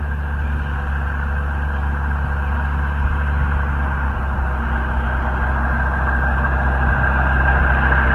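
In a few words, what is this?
airplane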